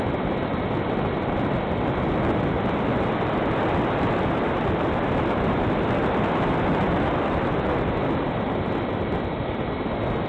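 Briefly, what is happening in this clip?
Electric motor and propeller of a foam HobbyKing Fox model glider running under power, a steady whine recorded from a camera on board, with wind rushing over the microphone.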